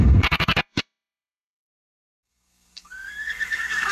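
A short loud burst with a deep rumble and a quick run of about six sharp hits, over about a second in. After a silence, a horse starts to whinny near the end: a wavering high neigh.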